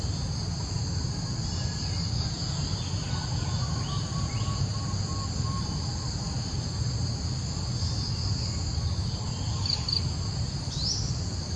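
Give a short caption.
Steady chorus of insects, a continuous high-pitched trilling drone, with a few faint short chirps over it.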